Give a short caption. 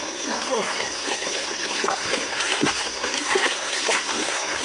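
Shallow stream water splashing and trickling around someone wading or moving in it, with many small plops and splashes, over a steady faint high tone.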